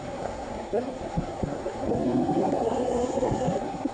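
Scuba diver breathing through a regulator underwater, with a burst of exhaled bubbles about halfway through and a few short low knocks.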